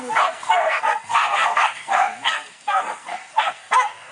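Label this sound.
dog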